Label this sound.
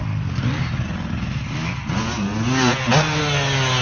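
motocross bike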